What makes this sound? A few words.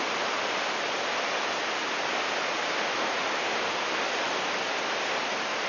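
waterfall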